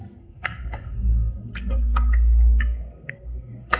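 Light clinks and taps of glass cruets and altar vessels being handled and set down on the altar: several sharp clicks, some with a short ring, the sharpest near the end. A low rumble runs under them from about a second in to about three seconds in.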